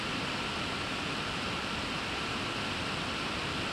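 Steady background hiss of room and microphone noise, with a faint steady high tone running through it.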